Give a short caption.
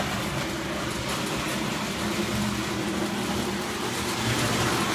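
O-gauge tinplate model train running on three-rail track: a steady motor whir with wheels clattering and rattling on the rails. It swells and fades several times as the train comes close and moves away around the layout.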